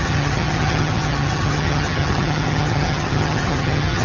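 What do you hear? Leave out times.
Tractor engine running steadily under load while driving a belt-driven mower that cuts the strawberry plants, a constant low drone with no change.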